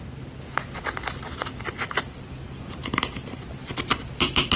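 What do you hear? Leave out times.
Eyeshadow being scraped out of a palette's pans with a small tool: light, scattered scratching and crumbling.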